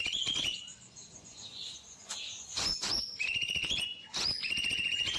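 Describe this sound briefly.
A cucak mini songbird singing in long bouts.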